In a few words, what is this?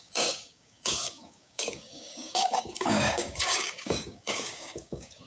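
cutlery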